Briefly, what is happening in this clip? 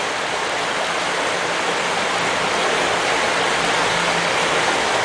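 A high, steady trill with a few short falling chirps over it.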